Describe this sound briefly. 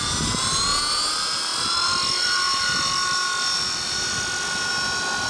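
Electric GAUI Hurricane 200 RC helicopter spooling up.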